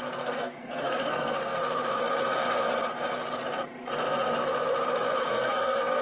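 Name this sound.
milling machine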